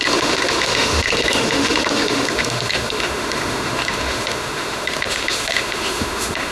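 Irregular run of small, sharp clicks and taps on a plastic cup, several a second, like typing.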